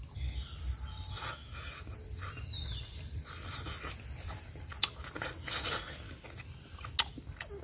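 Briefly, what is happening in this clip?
A person chewing and biting cooked fish, with irregular small crunches and mouth clicks over a low steady rumble.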